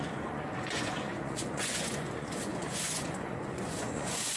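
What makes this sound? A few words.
gas burner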